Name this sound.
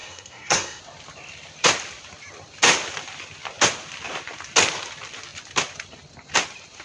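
blade chopping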